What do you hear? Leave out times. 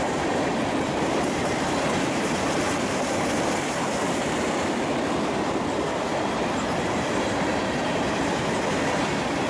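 Freight train of covered hopper cars rolling past at close range: a steady, even noise of steel wheels running on the rails.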